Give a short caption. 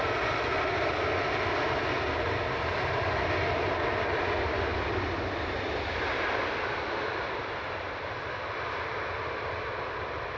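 Boeing 747-400F four-engine jet freighter landing.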